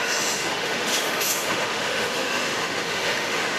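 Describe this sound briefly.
Freight train approaching.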